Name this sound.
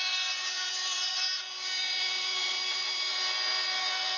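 drill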